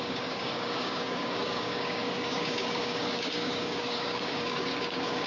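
Aquarium pumps and circulating water: a steady rush of running water with a constant hum.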